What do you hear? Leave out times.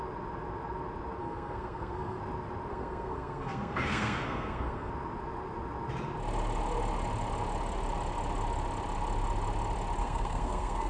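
Audi car driving slowly through a concrete parking garage, a steady low engine hum.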